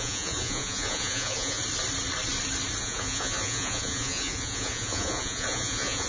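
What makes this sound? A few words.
frying pan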